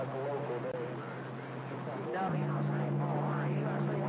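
CB radio receiver carrying weak, garbled distant voices under static, over a steady low hum that steps up to a higher pitch about two and a half seconds in.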